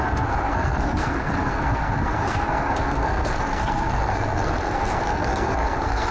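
Wind rushing over the microphone and road noise from a Raze Taurus XT electric scooter riding steadily along a road, a loud, even rush with a steady hum under it.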